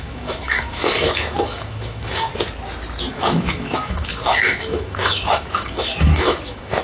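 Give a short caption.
Close-up eating sounds of two people eating by hand: chewing and biting into fried stuffed bitter gourd (karela) and watery rice, with crunchy bites among wet mouth clicks at an irregular pace.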